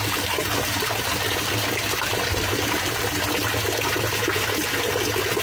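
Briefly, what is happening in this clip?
Top-loading washing machine filling: water streams pouring from the fill inlet into the drum and splashing steadily, with a low hum underneath.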